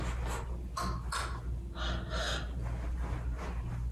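A woman's faint, effortful breathing, a series of short breaths and exhales from exertion during an exercise set, with two light clicks about a second in.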